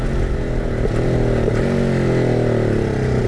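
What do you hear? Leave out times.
Bore-up motorcycle engine running on a 'timing kuda' (horse-gallop) ignition setting from a BRT Juken 5 ECU, ridden slowly. Its pitch rises and falls several times as the rider opens and closes the throttle.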